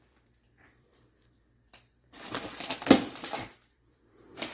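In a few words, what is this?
bubble wrap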